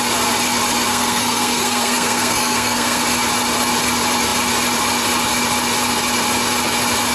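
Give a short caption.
Band sawmill running steadily as its blade cuts lengthwise through a large mahogany log: a constant loud whir with a steady hum, unchanging throughout.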